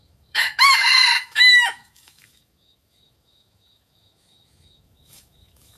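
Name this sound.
rooster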